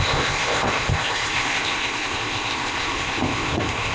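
Plastic engine cover being handled and lifted off, with a couple of sharp clicks in the first second and a couple of lighter knocks near the end, over a steady low hum.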